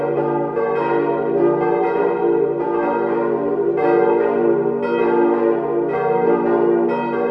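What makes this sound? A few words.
church bell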